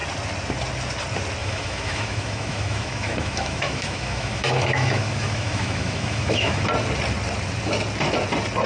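Spiced tomato-onion curry gravy bubbling in a kadai over a steady low hum. A spatula scrapes and stirs against the pan a few times, most strongly about halfway through and again near the end.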